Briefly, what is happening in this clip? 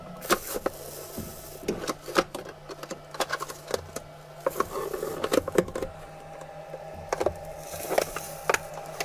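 Adhesive build-plate sticker being peeled off a heated glass 3D-printer bed: irregular crackling and sticky tearing with scrapes and light knocks of the sheet, over a steady low hum.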